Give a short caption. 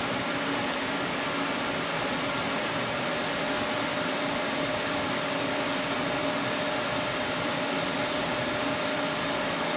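TIG welding arc from an Everlast 255EXT welder.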